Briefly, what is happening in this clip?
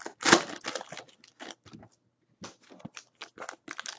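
Foil wrappers of Panini Prizm basketball card packs being torn open and crinkled, one pack after another, in about five bursts of crackling with short pauses between.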